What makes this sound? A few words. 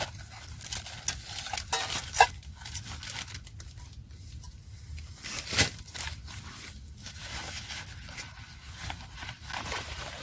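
rustling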